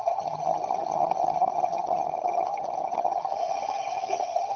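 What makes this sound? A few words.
scuba bubbles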